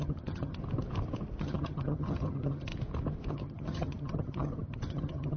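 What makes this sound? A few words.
footsteps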